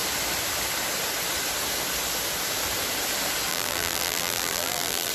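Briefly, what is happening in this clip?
Steady rush of a waterfall cascading over rock.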